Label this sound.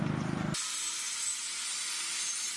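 angle grinder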